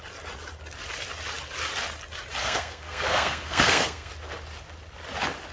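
Blue polyethylene tarp crinkling and swishing as it is unfolded and shaken out, a string of rustling swishes with the loudest about three and a half seconds in.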